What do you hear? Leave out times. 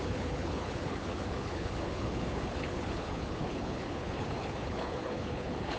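Lake passenger ship pulling away from the pier: a steady engine hum and the rush of its churning wake against the shore, both slowly fading as it moves off.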